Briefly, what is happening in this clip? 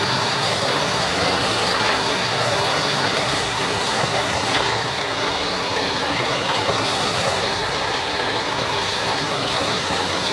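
Scania R480 timber truck's diesel engine running steadily to drive the hydraulic timber crane as the boom unfolds and swings, with a few short knocks along the way.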